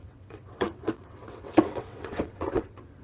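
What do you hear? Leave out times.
A cardboard parcel being opened with a pocket knife.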